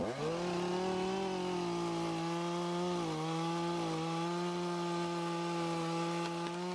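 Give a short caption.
Chainsaw cutting through a live mango branch.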